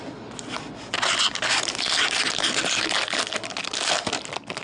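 Foil wrapper of a Panini Select hockey card pack being torn open and crinkled by hand: a dense run of crackling that starts about half a second in and stops abruptly just before the end. A few light clicks come before it.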